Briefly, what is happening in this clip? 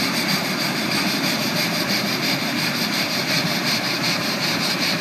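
Cog railway steam locomotive No. 9 'Waumbek' coming slowly down the rack track with its coach.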